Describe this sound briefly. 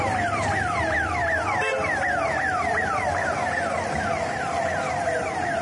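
Emergency vehicle siren sounding continuously, a wavering wail that turns into a rapid, fast-repeating yelp, over a low engine hum.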